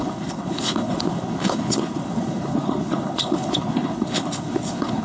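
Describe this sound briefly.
Tennis ball struck by rackets in a baseline rally on a hard court.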